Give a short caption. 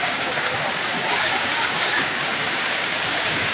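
Heavy hailstorm with torrential rain: hailstones and rain pelting the street and ground in a dense, steady rushing hiss.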